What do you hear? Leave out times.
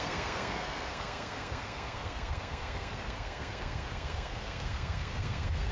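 Sea surf washing ashore.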